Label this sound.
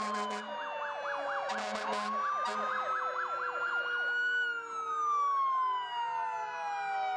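siren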